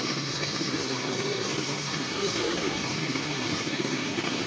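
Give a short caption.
Two-stroke brush cutter engine test-running on a new spark plug and plug wire.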